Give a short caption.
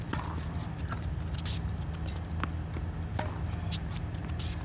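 Tennis racket striking the ball on forehand groundstrokes.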